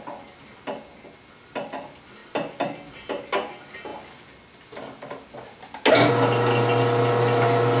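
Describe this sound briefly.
A few separate metal clicks and knocks as a step clamp is set on the drill press table.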